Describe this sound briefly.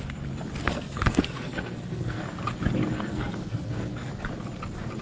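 Footsteps on grass and soft ground, with irregular knocks and rustling from carried gear, over a low rumble.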